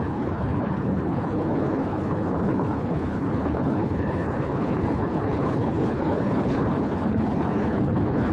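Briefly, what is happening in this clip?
Steady road and engine noise inside a car's cabin while it drives at highway speed.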